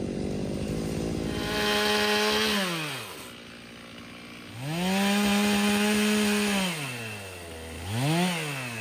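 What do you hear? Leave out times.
Two-stroke chainsaw running steadily.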